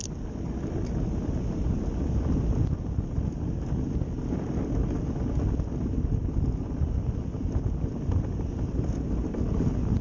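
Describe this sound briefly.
Ice boat running under sail, its runners rumbling and rattling over the lake ice and shaking the wooden hull in a steady, loud noise.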